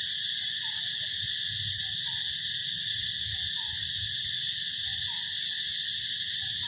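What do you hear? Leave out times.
A steady, high-pitched chorus of calling animals, with faint short calls at a lower pitch scattered through it.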